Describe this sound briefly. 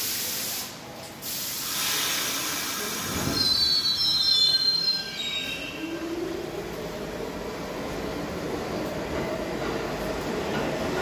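New York City subway train pulling out of a station.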